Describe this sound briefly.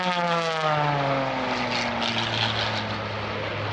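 MXS aerobatic plane's piston engine and propeller making a low, fast pass.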